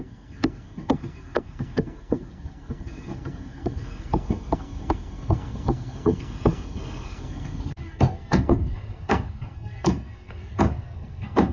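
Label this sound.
hammer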